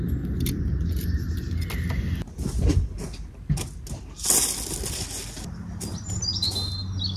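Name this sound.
birds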